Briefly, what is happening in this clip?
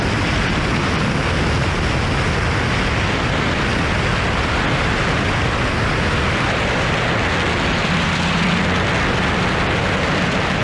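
Light homebuilt airplane in level flight: steady engine drone under a heavy rush of wind on the camera microphone.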